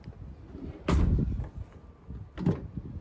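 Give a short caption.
A string of sharp clicks and knocks from car door parts being handled and refitted: the handle's metal linkage rods, plastic clips and the interior door panel.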